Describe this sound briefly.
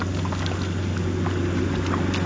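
Scattered small splashes and squelches of hands and bare feet in shallow, muddy rice-paddy water, over a steady low motor hum.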